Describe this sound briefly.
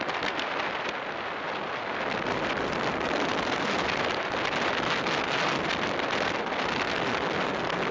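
Wind rushing over the microphone of a camera riding on a racing bicycle at speed.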